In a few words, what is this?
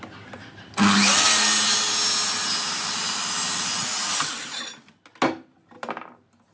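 power saw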